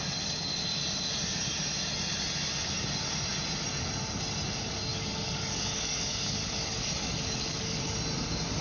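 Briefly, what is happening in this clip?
ChME3 diesel shunting locomotive running steadily as it passes, hauling covered hopper cement wagons that roll by after it. Its six-cylinder diesel engine sets a steady low drone under the noise of the wagons on the rails.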